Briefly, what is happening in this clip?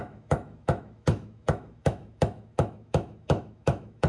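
Small hammer tapping the steel needle-bearing cup of a new universal joint into a Triumph Spitfire axle yoke, working it in slowly.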